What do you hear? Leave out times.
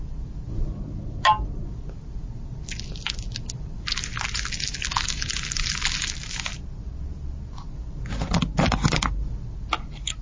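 Small metal lipstick cases and glass jars clicked and knocked down onto a metal wire rack.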